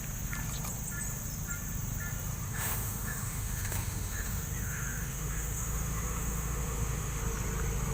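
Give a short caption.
Tropical riverside forest ambience: a steady high insect drone, with a bird calling in runs of short repeated notes, and a low rumble underneath.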